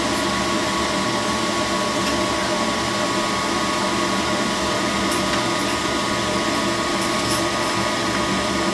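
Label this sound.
inducer motor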